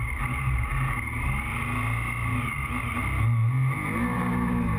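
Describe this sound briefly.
Rally car engine heard from an onboard camera, running at a steady loud note while the car stands.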